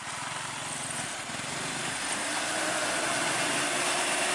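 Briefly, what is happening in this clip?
Diesel engine of a loaded dump truck running under load as it crawls past.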